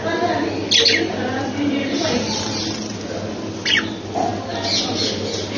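Pet budgerigars and finches chattering and chirping, with a steady warbling chatter under two sharp chirps, the louder about a second in and another near four seconds.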